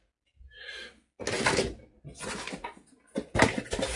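A cardboard box being picked up and handled on a desk: a few short scraping, rustling noises with gaps between them.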